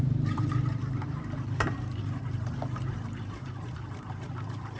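A metal spoon stirring a thick, grainy milk-replacer mix in a stainless steel pot: wet swishing and scraping, with a sharp clink of spoon against the pot about one and a half seconds in.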